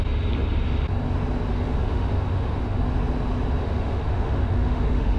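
FK9 Mark IV ultralight's engine and propeller running steadily with the throttle back, heard inside the cockpit during the flare and touchdown of a touch-and-go.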